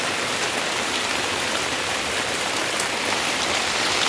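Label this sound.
rain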